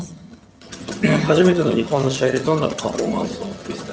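A man speaking, most likely Japanese that the transcript left out. A brief quieter moment near the start is broken off by an abrupt cut.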